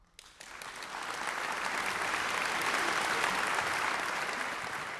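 Concert audience breaking into applause: a few scattered claps about half a second in, quickly building into full, dense applause that holds steady.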